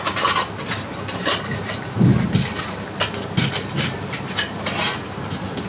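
Calico cat grooming close up, licking its paw and washing its face: irregular quick, wet licking clicks, with a soft low rustle about two seconds in.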